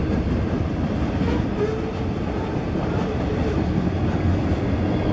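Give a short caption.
Freight train cars (tank cars, boxcars and intermodal container cars) rolling steadily past at close range: continuous wheel-on-rail noise with a few faint clicks as the wheels pass over the track.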